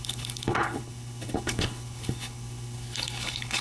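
A small roll of duct tape set down on a wooden workbench with one sharp knock, then a few lighter clicks and taps of small items handled in a metal tin, over a steady low hum.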